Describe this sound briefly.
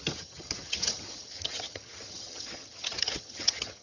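Irregular rustling and crinkling close to the microphone, with scattered sharp clicks and crackles: handling noise, something being moved about and rubbed right at the mic.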